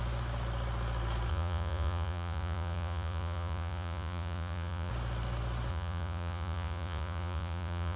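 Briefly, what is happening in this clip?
JCB backhoe loader's diesel engine running steadily while the backhoe arm digs.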